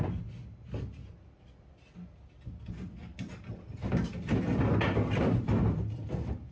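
A sharp knock, another about a second later, then a run of loud clattering knocks between about three and a half and five and a half seconds in: 1x2 cedar wood strips being set down and shifted on the van's bare ribbed metal floor.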